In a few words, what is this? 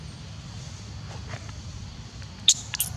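monkey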